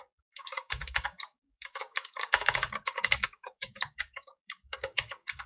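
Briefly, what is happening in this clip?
Typing on a computer keyboard: quick runs of key clicks in four bursts, with short pauses between them.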